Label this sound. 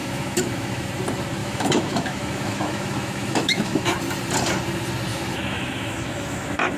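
excavator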